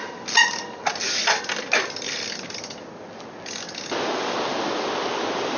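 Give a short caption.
Trials bike hopping and landing on boulders: irregular sharp knocks of tyres and rims striking rock, with lighter clicks between. Several of the hits carry a brief metallic ring.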